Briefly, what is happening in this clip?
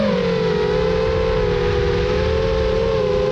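FPV quadcopter's electric motors and propellers whining in flight, several close pitches wavering together as the throttle changes.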